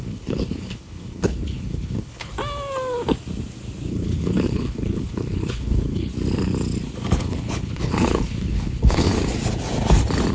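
Russian Blue cat purring steadily and softly, with one short high mew about two and a half seconds in and two sharp taps near the end.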